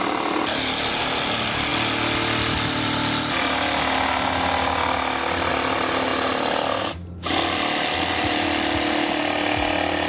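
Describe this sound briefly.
DeWalt cordless power saw running steadily as it cuts along a taped line through a car's rear bumper.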